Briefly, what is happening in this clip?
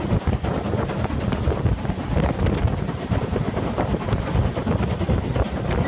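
Ivatt class 4MT 2-6-0 steam locomotive working a train along the line, heard from just behind its tender: a loud, steady run of engine, wheel and rail noise with wind buffeting the microphone.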